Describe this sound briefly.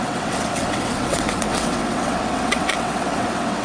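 Light plastic clicks and taps as a plastic radio knob and a glue bottle's applicator tip are handled, over a steady background hum.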